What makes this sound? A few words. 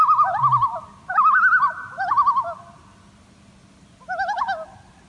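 loon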